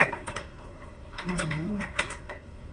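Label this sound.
metal parts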